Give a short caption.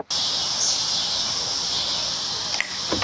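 Light hammer taps on a hardwood wedge, driving sheet cane down into the seat frame's groove, in an uneven series. A steady high insect drone runs loudly under the taps for stretches.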